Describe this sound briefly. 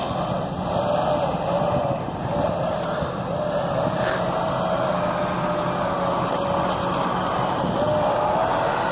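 Small electric drive motors of an RC snow cat running, their whine wavering in pitch as it speeds up and slows, over a steady rushing hiss.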